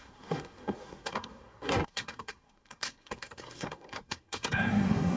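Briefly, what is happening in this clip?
Doors and the tailgate of a Hyundai Starex van being shut and handled, a series of sharp thunks and clunks.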